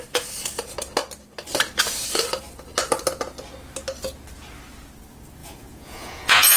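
Metal teaspoon clinking and scraping in a spice container while scooping dried dill, a run of small taps. About six and a half seconds in, one loud short clatter with a high ring as the spoon knocks against the stainless steel Thermomix mixing bowl.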